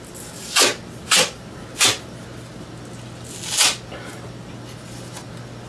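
Adhesive tape being pulled off its roll and torn, in four short ripping pulls, the last and loudest a little after three and a half seconds in.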